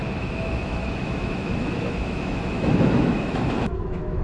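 Seibu 001 series Laview limited express electric train pulling into a station platform: a steady rumble with a thin high-pitched whine and a louder low surge about three seconds in. At about four seconds the sound switches abruptly to the quieter, duller hum of the train's interior.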